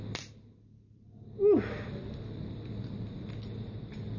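A man lets out one short sigh that falls in pitch, about one and a half seconds in: exasperation at the slow job of peeling off layer after layer of packing tape. A sharp click comes just before it, and faint clicks of handling come after.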